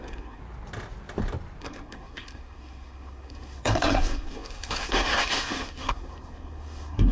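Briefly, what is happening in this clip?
Knocks, thuds and clothing rustle as a person climbs up into a truck camper through its doorway.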